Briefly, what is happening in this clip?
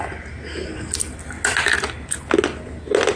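Slate pencil being bitten and chewed: a long, irregular string of sharp crunches and snaps as the stick breaks between the teeth.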